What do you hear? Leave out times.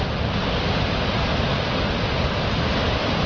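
Upper Yosemite Fall: white water rushing over the granite brink in a steady, unbroken roar.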